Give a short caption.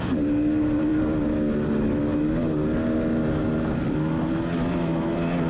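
Dirt bike engine running under way on a trail.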